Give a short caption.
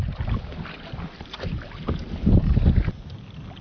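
Water splashing and rushing around a canoe on a river.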